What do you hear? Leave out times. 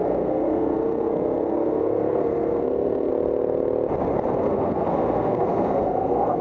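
Go-kart engine heard on board the kart, running hard under throttle, its pitch dropping and climbing again several times as the kart slows into corners and accelerates out. A few short bursts of noise break over the engine.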